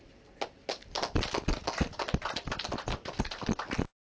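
Applause from a small audience of hand claps, starting about half a second in and cut off suddenly at the end.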